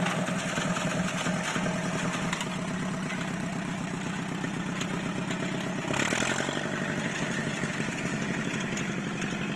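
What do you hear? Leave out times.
1950 Ferguson TO-20 tractor's four-cylinder gasoline engine running steadily as it pulls a spring-tine cultivator through the sod with the tines lowered.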